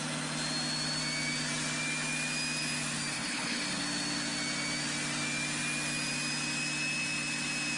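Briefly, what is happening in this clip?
Turbocharged diesel pickup engine at full load on a chassis dyno.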